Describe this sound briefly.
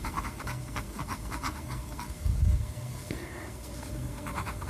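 Pen writing on paper: faint, quick scratching strokes as letters are formed, in two runs with a pause between them.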